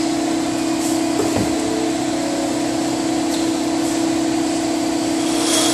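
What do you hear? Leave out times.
SATA paint spray gun spraying a car fender.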